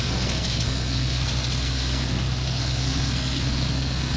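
Steady, loud drone of heavy vehicle engines, with wind and tyre noise on a dirt road, heard from a moving vehicle while passing close alongside a four-trailer coal-hauling road train.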